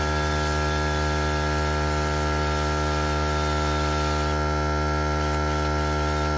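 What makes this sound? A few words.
air compressor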